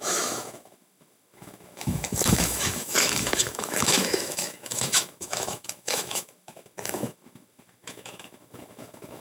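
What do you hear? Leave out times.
A cat's claws scratching and scuffling on a rug as it paws and pounces at a cockroach: irregular bursts of scratchy rustling with sharp clicks, loudest in two spells, quiet in between.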